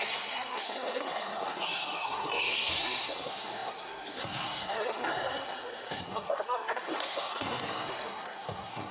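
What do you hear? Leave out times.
Irregular thuds of feet and bodies landing and stamping on a training-hall floor, with voices in the background, all echoing in a large room.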